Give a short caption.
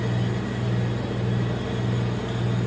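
The refrigeration compressor of a rolled-ice-cream machine's cold plate humming steadily.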